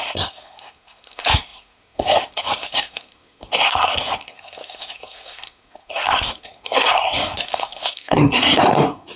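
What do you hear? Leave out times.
Sticky mouse-trap glue mixed with borax glycerin, stirred and pulled with a metal spoon in a plastic bowl.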